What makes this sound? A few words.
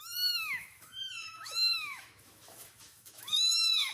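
kitten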